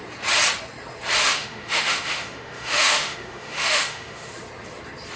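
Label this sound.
winnowing tray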